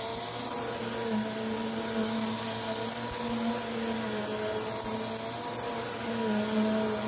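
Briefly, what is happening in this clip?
Bissell PowerForce upright bagless vacuum cleaner running over carpet with a steady motor hum.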